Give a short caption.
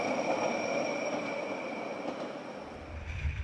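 Rhaetian Railway electric locomotives haul a freight train across a curved viaduct, their running noise carrying a steady high wheel squeal.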